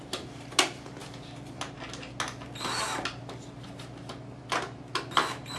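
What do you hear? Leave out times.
Cordless drill-driver driving a screw through a dome camera's plastic mounting base into a ceiling tile.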